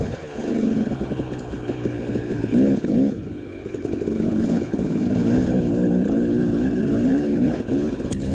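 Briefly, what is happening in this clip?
2018 Husqvarna TX 300's two-stroke single-cylinder engine under load, revving up and down as the throttle is worked.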